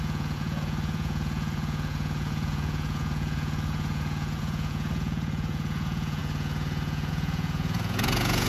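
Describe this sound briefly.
Woodland Mills HM130MAX portable bandsaw mill, its engine running under load as the band blade cuts through an ash log.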